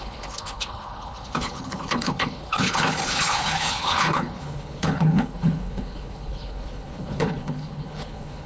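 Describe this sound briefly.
Parts of a wood-burning tent stove being unpacked and handled.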